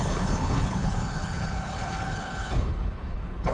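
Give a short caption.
Delivery box truck running at the curb: a low engine rumble with a steady high mechanical whine.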